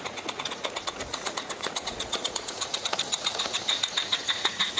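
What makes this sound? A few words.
model steam locomotive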